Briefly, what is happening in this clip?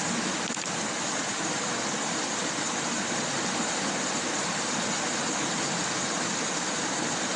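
Steady rush of a mountain river flowing over stones, with a few short sharp clicks as stones are handled and knocked together.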